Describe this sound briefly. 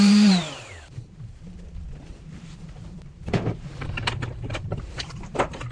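Electric saw running steadily.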